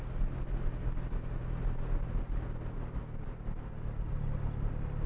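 TVS Ronin's single-cylinder motorcycle engine running at a steady cruise while riding, a constant low drone over heavy low rumble.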